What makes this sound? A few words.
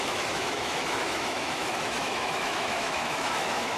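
freight train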